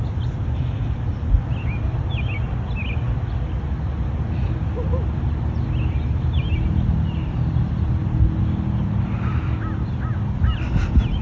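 Outdoor ambience: small birds chirping in short clusters now and then over a low, steady rumble, with three soft thumps.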